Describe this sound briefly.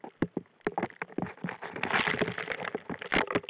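Gravel and small rocks clattering against and through the steel suction nozzle of a Model 625 hand dredge, heard underwater.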